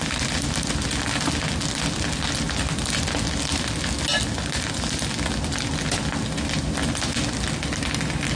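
Garlic fried rice (sinangag) sizzling steadily in a frying pan. A wooden spatula stirs and tosses the rice, with many small clicks and taps against the pan.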